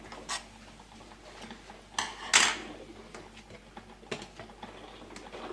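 Scattered light clicks and knocks of kitchen objects being handled on a counter, the loudest two close together about two to two and a half seconds in, over a steady low hum.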